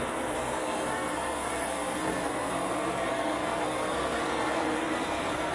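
KiHa 47 diesel railcar moving through a station, its diesel engine and wheels running steadily.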